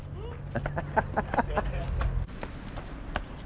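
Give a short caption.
Footsteps crunching on a gravel car park while walking.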